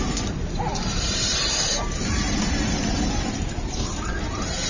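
Wood fire hissing in a stove beneath an iron griddle, the hiss swelling and fading, with one sharp click about half a second in.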